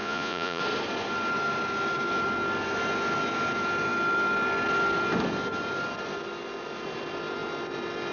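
Jet aircraft engine running: a steady rushing noise with a high whine that drops away about halfway through.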